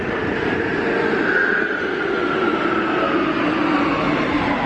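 Warsaw Metro train slowing to a stop at the platform: its traction motors whine, falling steadily in pitch as it brakes, over the rumble of its wheels.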